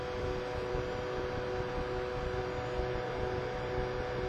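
Steady background hiss with a constant hum, an unchanging room tone with no distinct events.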